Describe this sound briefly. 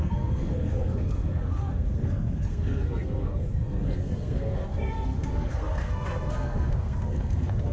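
Overlapping voices of spectators and players talking and calling out, no single clear speaker, over a steady low rumble.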